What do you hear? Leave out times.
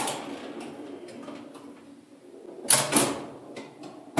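Bally Six Sticks electromechanical pinball machine (1965) in play: bursts of rapid mechanical clacking from its solenoids, relays and stepping score reels.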